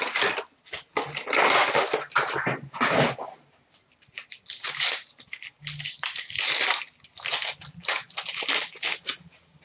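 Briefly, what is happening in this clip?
An SP Authentic hockey card box being torn open by hand and its card packs ripped and handled.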